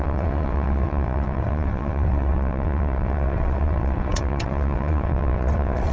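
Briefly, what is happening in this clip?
Steady low background rumble.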